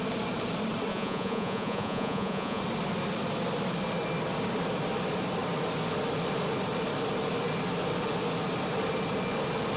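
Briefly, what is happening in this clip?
Helicopter running steadily, a continuous engine and rotor noise with a high, steady turbine whine.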